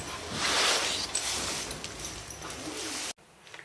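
Soft rustling noise in a pony's stable stall. It stops abruptly about three and a half seconds in.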